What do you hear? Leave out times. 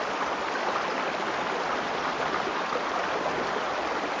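Shallow river water rushing steadily over a stony riffle.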